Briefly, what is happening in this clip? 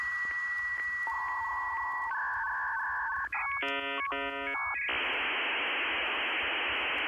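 Dial-up modem handshake: a steady high answer tone with faint regular clicks.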